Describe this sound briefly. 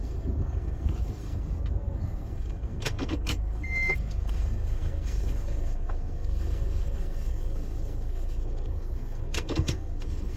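Car engine running at low speed while the car is manoeuvred into a parking space, heard from inside the cabin as a steady low rumble.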